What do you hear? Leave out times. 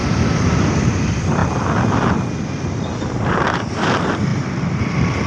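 Steady rumble of a moving vehicle's engine and road noise, with wind buffeting the microphone.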